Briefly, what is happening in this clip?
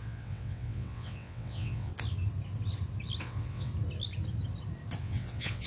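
Small hand pruning shears snipping grapevine tendrils off a trellis wire.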